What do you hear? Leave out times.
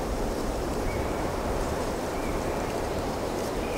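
Steady low wash of sea and wind over a calm tidal flat.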